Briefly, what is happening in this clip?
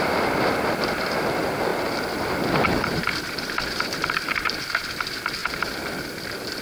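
Mountain bike riding fast down a dirt and gravel trail.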